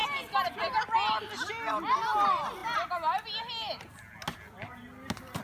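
Children shouting and calling out across an open field, then several sharp whacks in the last second and a half: padded practice weapons striking shields and each other as the melee closes.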